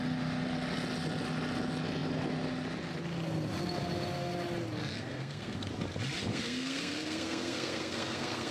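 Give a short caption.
Lifted mud truck engines running hard at high revs while the big tyres churn through a deep mud pit. The engine note holds steady for most of the time.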